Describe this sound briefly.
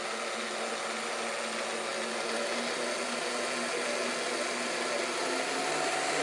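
Kenwood stand mixer's electric motor switching on and running, with a steady whine. The speed dial is turned up toward maximum, so the whine rises in pitch in several steps and grows louder.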